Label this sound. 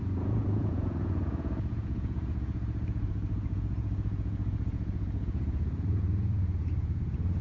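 vehicle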